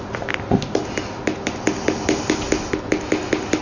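A jar of sweet paprika being shaken over toast: a rapid, even run of faint clicks, about five a second, getting going about a second in.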